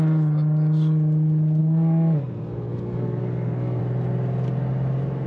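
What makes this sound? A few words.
car engine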